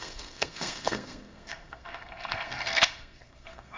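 Bubble wrap rustling and crinkling as an LED light bar is pulled out of it and handled, with a few light clicks and knocks. A swell of rustling builds about three seconds in and stops sharply.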